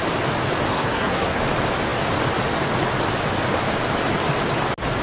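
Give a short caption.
Waterfall: a steady, dense rush of falling water.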